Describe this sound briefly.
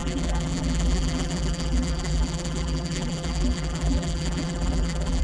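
Robinson R22 helicopter in cruising flight, heard inside the cabin: a steady, loud drone of engine and rotor with a deep hum, fast fine pulsing, and a thin high whine above it.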